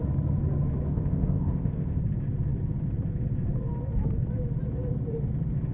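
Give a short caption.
Interior drone of a 2009 MAN 18.310 HOCL-NL city bus's compressed-natural-gas engine, running while the bus is under way, heard from inside the passenger cabin.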